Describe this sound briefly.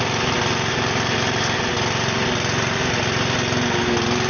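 MTD riding lawn tractor's engine running steadily, heard close up from the driver's seat.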